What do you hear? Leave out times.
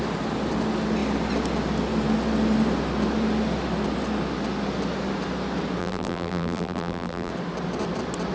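Class 185 diesel multiple unit's engines running with a steady low drone as the train moves slowly.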